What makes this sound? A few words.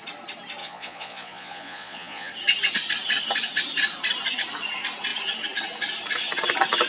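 babbler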